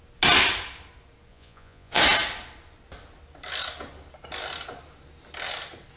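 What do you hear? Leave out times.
Long-handled ratchet and socket working a rusted leaf-spring shackle bolt.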